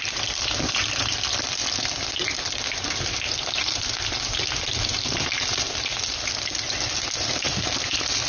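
Flour dumplings shallow-frying in hot oil in a non-stick pan: a steady sizzle full of quick crackles and pops.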